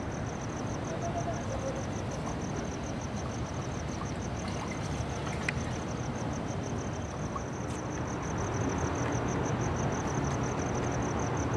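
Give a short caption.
A cricket chirping steadily in fast, evenly spaced pulses, over a low steady rumble.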